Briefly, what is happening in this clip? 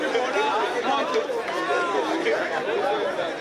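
Many people talking at once: overlapping crowd chatter, steady throughout.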